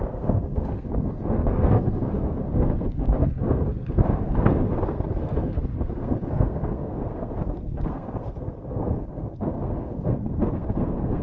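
Gusting wind buffeting the kart-mounted camera's microphone, over the rumble of a gravity kart's tyres rolling slowly across loose slate gravel.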